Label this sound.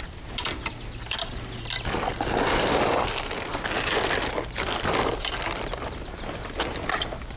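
plastic bag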